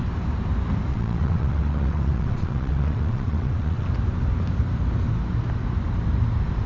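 Steady low rumble of distant road traffic, with a few faint high chirps.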